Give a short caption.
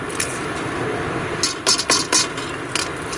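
Metal ladle clinking and scraping against a metal cooking pan while stirring seafood.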